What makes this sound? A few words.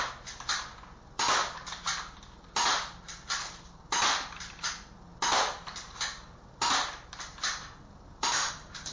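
airsoft pistol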